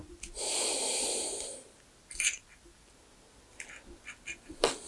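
A person breathing out hard, a hissy breath about a second long starting about half a second in, among small clicks and rustles of hands handling a cable, with a sharp click near the end.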